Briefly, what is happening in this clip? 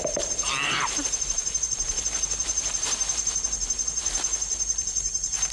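Jungle ambience.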